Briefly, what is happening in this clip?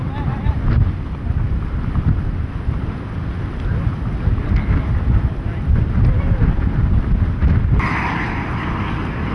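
Gusty wind buffeting the camera microphone: a low, rumbling rush that rises and falls in strength.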